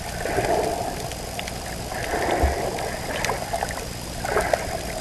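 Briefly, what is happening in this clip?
Muffled underwater water noise heard through an action camera's waterproof housing: sloshing and gurgling in irregular surges, with a faint steady high whine underneath.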